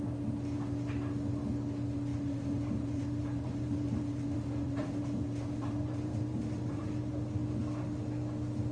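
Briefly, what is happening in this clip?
Samsung front-loading washing machine running with a single towel in the drum: the drum motor holds a steady speed, giving a steady whine over a low hum, with a few faint knocks.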